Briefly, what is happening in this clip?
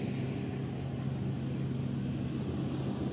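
Turboprop airliner engine running steadily: a loud, even drone with a deep hum.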